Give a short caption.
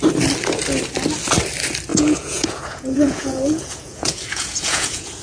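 Footsteps crunching and crackling through dry fallen leaves and twigs, with scattered sharp snaps.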